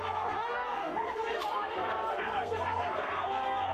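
A group of tribesmen chanting and shouting together, many overlapping voices in rising-and-falling calls.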